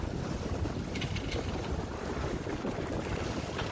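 Wind rushing over the microphone on the deck of a sailing catamaran under way, with the wash of the sea along the hulls.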